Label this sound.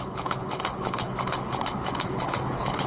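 train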